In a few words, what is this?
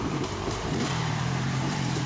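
dirt bike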